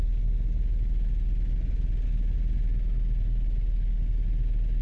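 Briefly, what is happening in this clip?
Helicopter cabin noise in cruise flight, heard from inside the cabin: a loud, steady low drone of rotor and engine, with a faint steady whine above it.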